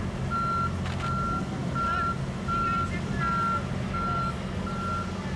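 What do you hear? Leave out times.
A vehicle's reversing alarm beeping at an even pace over a steady low engine hum.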